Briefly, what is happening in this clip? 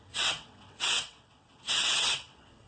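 Pressurised CO2 hissing out of a Cornelius (corny) keg post as its new poppet valve is pressed open with a stick: four short hisses, the last one the longest. The valve opens cleanly when pressed.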